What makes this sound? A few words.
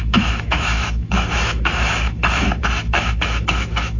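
paintbrush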